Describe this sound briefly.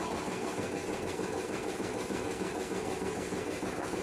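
Kromhout 2H3 marine diesel engine running steadily under way, its exhaust beating fast and even from the stack.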